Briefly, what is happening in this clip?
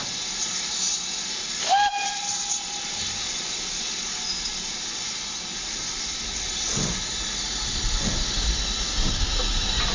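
Steam locomotive hissing steadily.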